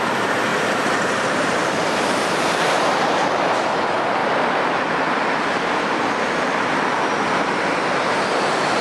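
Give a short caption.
Road traffic of articulated lorries and cars passing close by, their diesel engines and tyre noise rising and falling as each goes past.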